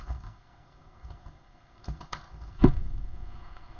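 Computer keyboard typing: a few scattered keystrokes, then one much louder thump about three seconds in.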